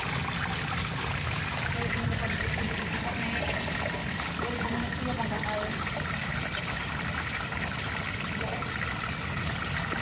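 Running water trickling steadily, a continuous even rush.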